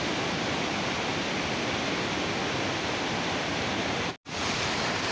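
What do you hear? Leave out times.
A tiered waterfall splashes into a stream pool, making a steady rush of falling water.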